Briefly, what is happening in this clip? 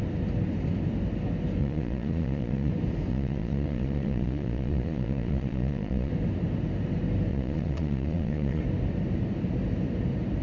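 Steady cabin noise inside an Airbus A320neo in descent: a deep, even rumble of engines and airflow with a faint steady hum on top.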